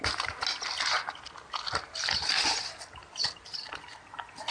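Hands digging and scraping through dry soil, stones and debris, making irregular crunches, scratches and sharp clicks. The busiest crunching comes in the middle.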